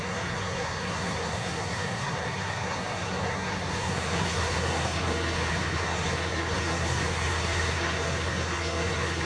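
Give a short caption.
Four-spindle gun drilling machine running through a deep-hole drilling cycle.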